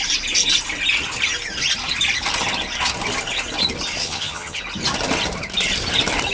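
A flock of budgerigars chattering and chirping, with the flutter of wings as a young budgie is released into a cage among them.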